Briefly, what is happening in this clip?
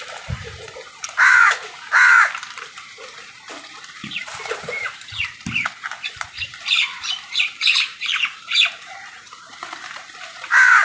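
House crows cawing while feeding, with four loud harsh caws and many short clicks and softer calls between them.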